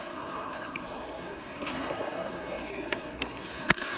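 Ice hockey stick striking a puck in a shot, a single sharp crack just before the end. There is a softer knock about two seconds in, over faint voices in the rink.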